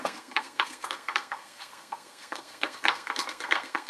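Wooden popsicle stick stirring glue in a plastic bowl, scraping and tapping against the sides in irregular short strokes, busiest about a second in and again around three seconds in.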